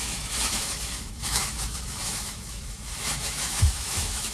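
Thin plastic shopping bag rustling and crinkling as it is handled and the double bag pulled apart, with a soft thump near the end.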